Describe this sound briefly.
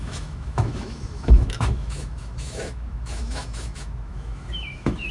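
Hand work on an engine case: short hisses and light knocks.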